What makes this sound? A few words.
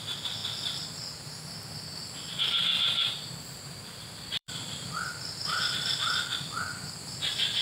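cricket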